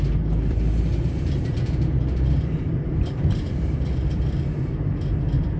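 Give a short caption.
Car being driven along a town road: a steady low rumble of engine and tyres, with a few brief knocks.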